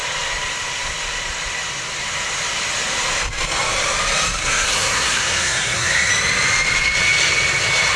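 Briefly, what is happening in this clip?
Embraer ERJ-190's twin CF34 turbofans spooling up to takeoff thrust.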